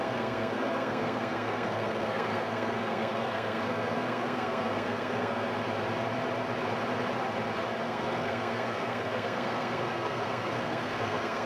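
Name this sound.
hum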